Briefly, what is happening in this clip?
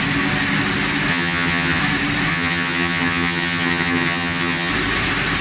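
Flexographic printing press running: a steady mechanical hum and whir with several held tones over an even hiss.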